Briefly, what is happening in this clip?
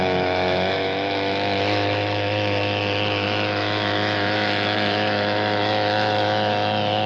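Outboard motor pushing a canoe, running at a steady drone.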